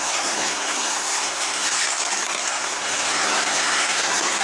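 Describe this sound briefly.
Volkswagen Taro pickup crawling over a rough forest trail: the engine rises and falls in pitch, with tyres crunching over stones and leaves. It gets louder as the truck passes close by, and splashing and tyre noise are heard as it drives away through a muddy puddle.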